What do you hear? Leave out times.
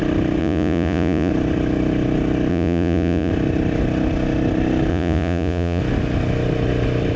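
KTM 1290 Super Adventure S's V-twin engine through a Remus 8 exhaust, heard on board while riding. The engine note climbs in pitch, breaks off and climbs again a few times.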